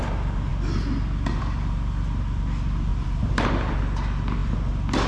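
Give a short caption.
Tennis balls bouncing and being struck, sharp echoing knocks at irregular intervals, in an indoor tennis hall over a steady low hum.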